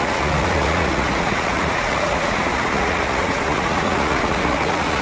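A 10,000-wala string of firecrackers bursting in rapid succession, the bangs running together into one dense, steady crackle with no pauses.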